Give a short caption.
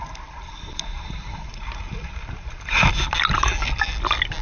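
Scuba diver's breathing heard underwater.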